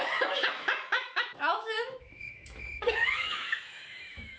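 Two women laughing hard. A thin, high held squeal comes about two seconds in, then a long high-pitched laugh.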